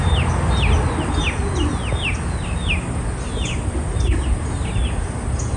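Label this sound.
bird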